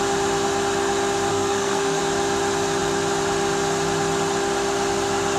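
IBM System x server's cooling fans running steadily while the server goes through its firmware boot: a constant hum with several fixed tones over an even hiss.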